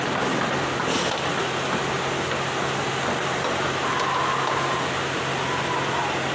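A steady machine hum with a low drone, over which hooves knock and click on a wooden loading ramp, a few sharp clicks about half a second in and scattered ones later.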